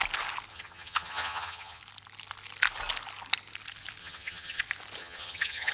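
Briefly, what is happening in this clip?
Hands squeezing wet zucchini ribbons over a glass bowl: squelching vegetable and water dripping and splashing into the pooled liquid, in two long bouts, with one sharp knock in the quiet stretch between them.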